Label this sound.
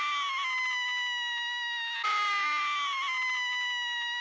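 scream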